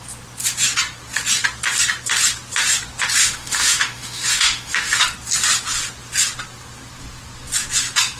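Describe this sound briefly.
Kitchen knife slicing bell pepper into thin julienne strips on a plastic cutting board.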